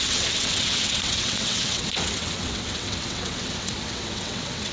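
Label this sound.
sizzling meat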